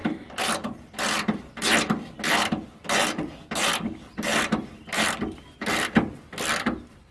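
Socket ratchet wrench clicking in short back-and-forth strokes, about three every two seconds, as it runs down the nut on the top mounting bolt of a new rear shock absorber.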